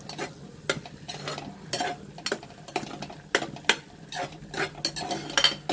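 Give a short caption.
A ladle stirring thick, simmering jam in an aluminium pressure cooker pot, knocking and scraping against the pot's sides in irregular clinks.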